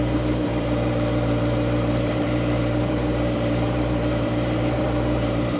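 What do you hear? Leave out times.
John Deere 1025R compact tractor's three-cylinder diesel running steadily at high throttle, about 2,500 RPM, while it powers the backhoe digging at tree roots; on this stock tractor the backhoe lacks the power to break through. A few short faint hisses come and go over the engine.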